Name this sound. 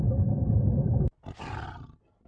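sheep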